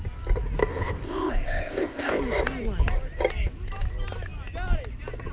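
Several voices shouting and calling out at once, overlapping and unclear, over a steady low rumble of wind on the microphone.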